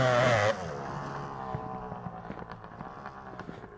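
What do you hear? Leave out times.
Suzuki TS two-stroke dirt bike engine revving in repeated bursts, its pitch climbing and falling as the throttle opens and closes.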